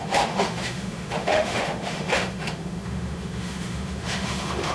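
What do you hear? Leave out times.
Black leather watch pillows being pushed one by one into the square compartments of a wooden grid: leather rubbing and scraping against the wood.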